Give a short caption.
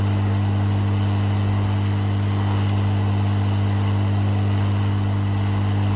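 Hot-air rework station blowing steadily onto a circuit board to melt the solder under a chip: an even motor hum with airflow hiss.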